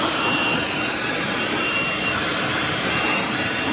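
Hercules 20V cordless compact job site blower running steadily on the highest of its three speeds: a loud rush of air with a thin, steady high motor whine over it.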